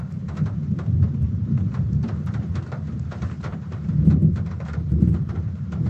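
Rain falling hard on the car's roof, heard from inside the car as a dense patter of many drops. About four seconds in, a low rumble of thunder swells up.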